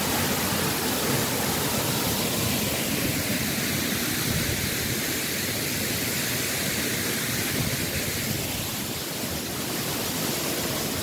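A waterfall pouring in heavy flow, swollen by heavy rain the day before: a steady rush of falling water.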